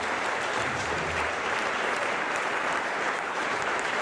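Audience applauding steadily at the end of a big band number.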